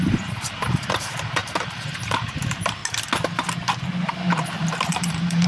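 Long-handled loppers cutting hollow plant stems: a string of sharp, irregular clicks and snaps as the blades bite through the stems.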